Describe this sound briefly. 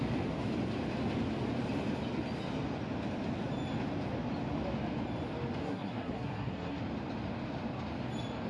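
An R142 subway train passing through an elevated station without stopping.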